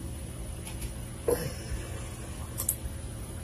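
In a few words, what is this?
clicks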